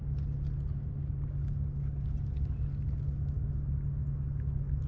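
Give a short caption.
Steady low rumble of wind on the microphone.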